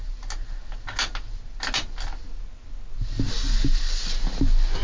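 A few sharp clicks from the dashboard switches and knobs of a 1960s Ford fire truck being worked, then rustling and dull thumps of someone moving about in the cab. A low steady rumble runs underneath.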